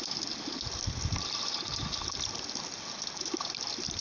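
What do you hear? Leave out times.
Water heard underwater through a submerged Panasonic FT2 waterproof camera: muffled sloshing and bubbling, with irregular low thumps and a steady crackling hiss.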